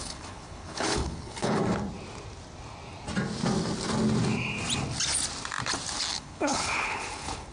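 Leafy vines and twigs rustling and crackling close to the microphone as they are handled, in irregular bursts, the loudest about two seconds in.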